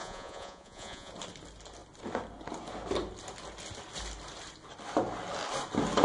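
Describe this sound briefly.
Cardboard packaging being opened and handled: box flaps and an inner cardboard tray scraping and rustling, with plastic wrapping crinkling, in irregular bursts.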